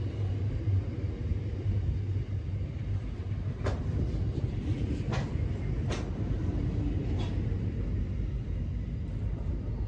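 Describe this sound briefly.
Container freight train's wagons rolling past on the rails: a steady, heavy rumble of wheels on track.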